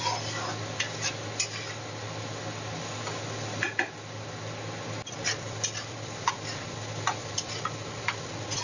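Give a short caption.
Metal spatula stirring and scraping ridge gourd and egg around a nonstick frying pan, with frequent clicks of the spatula against the pan over the sizzle of frying.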